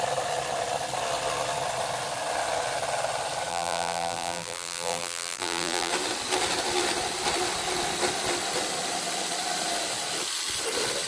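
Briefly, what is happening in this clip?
Makita 4327 electric jigsaw cutting through a thick wooden disc, its motor running and blade sawing steadily, with a few short breaks where the sound drops away.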